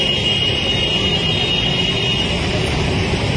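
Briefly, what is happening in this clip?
Road traffic noise at a busy roadside.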